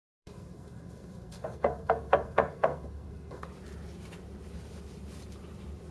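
Knuckles rapping on a wooden hotel room door: six quick knocks in just over a second, then one fainter knock.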